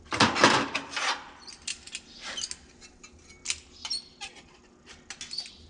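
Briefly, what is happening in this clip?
Metal pieces and hand tools, locking pliers among them, clattering and clanking on a sheet-steel cart tray as they are handled and set down.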